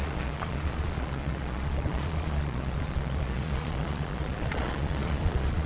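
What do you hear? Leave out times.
Wind buffeting the phone's microphone as a steady low rumble, over the wash of choppy sea water.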